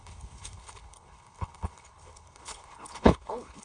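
Dogs playing with a rope toy on grass: low rumble of the phone being handled and faint rustles, then one sharp knock about three seconds in, the loudest sound, like a bump against the phone.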